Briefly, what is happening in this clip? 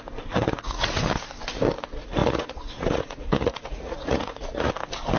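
Close-miked chewing of a mouthful of shaved ice: a fast run of crisp crunches.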